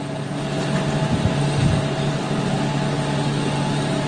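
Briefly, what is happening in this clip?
A steady mechanical hum, with a few sharp knocks and clicks from a knife and chicken carcasses being handled on a granite counter during butchering.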